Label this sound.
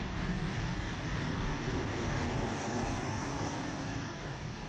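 jet airliner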